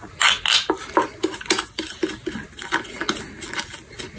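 Light plastic clicks and ticks as a thumbscrew is turned through a GoPro mount joining the camera frame to a floating hand grip. A couple of louder clicks come in the first second, then a run of fainter ticks, a few a second.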